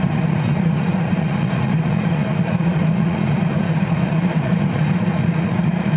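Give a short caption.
Gas forge burner running with a steady rush.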